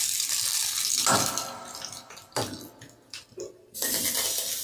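Hot tempering oil with mustard seeds, dry red chillies and curry leaves sizzling as it is poured from a ladle onto yogurt-mint chutney. The hiss fades after about two seconds, with one sharp knock a little over a second in.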